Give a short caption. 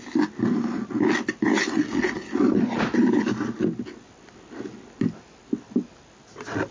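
A spoon stirring sticky glue slime in a plastic bowl: wet squelching with quick clicks of the spoon against the bowl, in three bouts with short pauses between. The slime is still forming after contact-lens solution was added and is still sticky.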